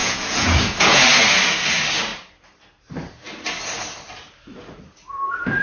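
A zebra roller blind being pulled up at a window: a rasping rush lasting about two seconds, then a short rising squeak near the end.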